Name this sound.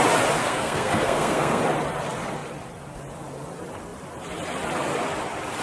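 ocean waves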